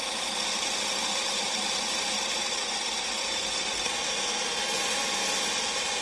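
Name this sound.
lathe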